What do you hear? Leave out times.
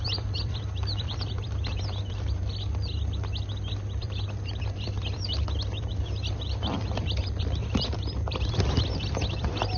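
A group of young chicks peeping continuously, many rapid high-pitched peeps overlapping, over a steady low hum.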